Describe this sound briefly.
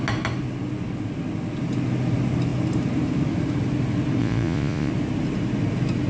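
A metal spoon stirring tagliatelle in a non-stick frying pan, with scattered single clinks against the pan and two quick runs of about four clinks. A steady low hum runs underneath.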